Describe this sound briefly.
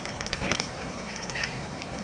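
Rice frying in a hot pan, crackling with many small pops, with the occasional stroke of a wooden spatula through the rice. The popping is the sign the cook watches for that the rice is frying well.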